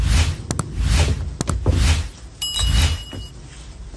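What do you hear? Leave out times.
The two steel halves of a sand-casting flask are handled and set together on a metal bench: several sliding scrapes and knocks of steel on steel.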